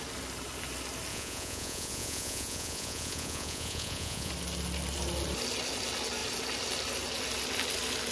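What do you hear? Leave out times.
Rib eye steak sizzling in a hot pan.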